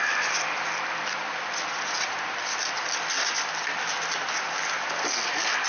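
Hands strapping a small battery into a control unit, with scattered light clicks and rustles from the strap and wiring being handled.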